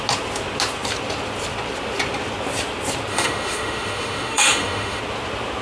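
Metal spoon clinking and scraping against a stainless steel bowl while stirring flour and milk into a batter: a few light clinks, then one sharp, louder knock about four and a half seconds in.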